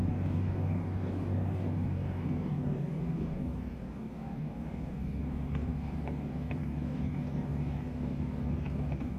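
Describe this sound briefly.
Scania L94UB city bus's nine-litre diesel engine heard from inside the bus, pulling under load with a steady drone whose note shifts in steps as the ZF automatic gearbox changes gear.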